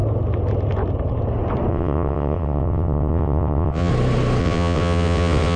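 Honda Rancher 420 ATV's single-cylinder engine running at a steady riding pace on a wet trail, with a few short ticks from the tyres and trail early on. About three and a half seconds in, a louder hiss abruptly joins the engine sound.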